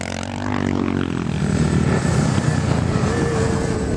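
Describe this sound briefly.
Quad bike engines running and revving on sand, the pitch dipping and rising in long sweeps as the machines ride past and climb.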